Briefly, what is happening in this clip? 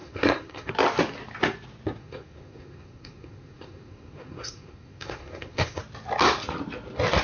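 Scissors cutting into a cardboard box, with snips, crackling and tearing of the cardboard and packaging in irregular bursts and a couple of short pauses.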